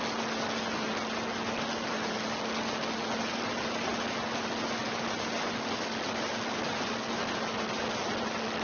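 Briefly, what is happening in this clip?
DJI Mavic 2 Zoom quadcopter's electric motors and propellers whirring, heard from directly beneath the rotors: a loud, steady hum under heavy hiss.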